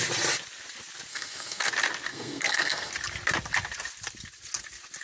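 Raccoons feeding from dishes of seed and kibble on a wooden deck: a brief rustle at the start, then a handful of scattered sharp clicks and crunches.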